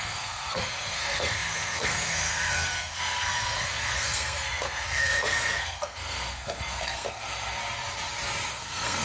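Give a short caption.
Water poured from a kettle sizzling on the hot steel of a ram dao blade as it is quench-tempered.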